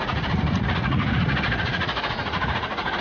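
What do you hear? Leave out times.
A departing train with a diesel locomotive on its rear, running away along the track.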